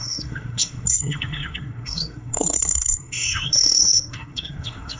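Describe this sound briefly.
Asian glossy starling (cucak keling) singing.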